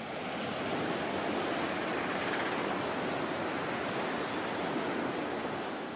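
Red regional push-pull passenger train with its cab car leading, rolling past close by at speed: a steady rush of wheel-on-rail and air noise that builds over the first second and starts to ease near the end.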